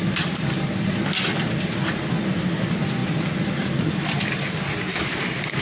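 Steady low hum of an airliner cabin at the gate, the air-conditioning and ventilation running, with a few light clicks scattered through it.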